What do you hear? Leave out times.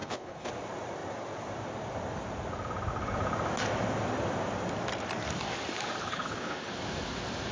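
Outdoor ambience: a steady hiss with a few sharp clicks.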